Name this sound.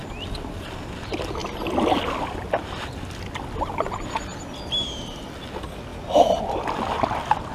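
canoe paddle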